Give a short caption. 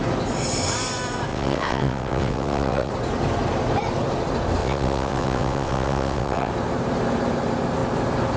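Diesel shunting locomotive running along the track, heard from inside its cab: a steady engine rumble with wheel and rail noise.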